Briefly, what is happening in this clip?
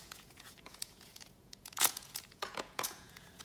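Foil trading-card pack being slit with a small box cutter and pulled open by gloved hands.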